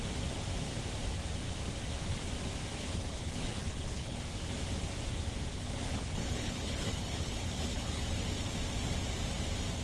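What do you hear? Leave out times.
Engine of a light airplane running steadily in flight, heard inside the cockpit as a constant loud drone mixed with airflow noise.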